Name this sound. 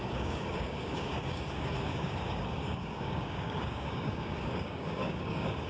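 freight train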